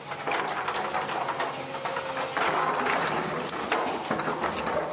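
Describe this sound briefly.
Excavator bucket ripping up reinforced concrete slabs: concrete cracking, grinding and scraping, with broken chunks clattering down. The excavator's diesel engine runs steadily underneath.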